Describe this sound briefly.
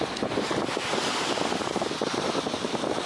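Wind buffeting the microphone over surf.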